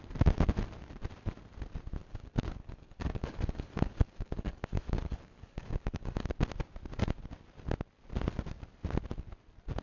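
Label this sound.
rain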